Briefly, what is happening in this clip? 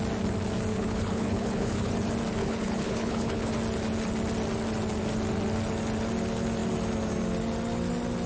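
DJI Mavic Pro quadcopter's propellers running in a loud, steady whine, heard close up from the camera the drone is carrying.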